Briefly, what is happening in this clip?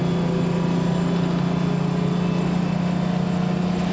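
Detroit Diesel 6V92TA two-stroke V6 diesel of a 1994 New Flyer D40 transit bus, heard from inside the passenger cabin.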